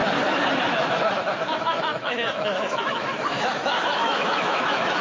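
Studio audience laughing in response to a joke, a dense, steady wave of laughter that sets in right after the punchline.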